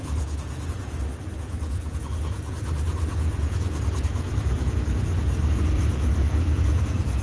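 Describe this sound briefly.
A graphite pencil shading on drawing paper: continuous scratchy rubbing of quick back-and-forth strokes, with a low rumble underneath from the strokes on the drawing board.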